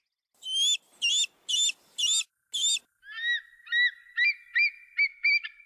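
Crested serpent eagle calling: five loud, ringing whistled notes about half a second apart, then a quicker run of shorter, lower notes that speeds up toward the end.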